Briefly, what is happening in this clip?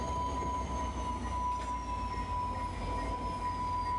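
VIA Rail F40PH-2 diesel locomotive arriving and slowing for a station stop, its engine drone growing louder as it comes alongside.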